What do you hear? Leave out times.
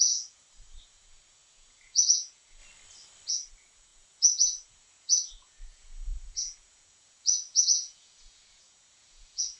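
A small bird chirping over and over.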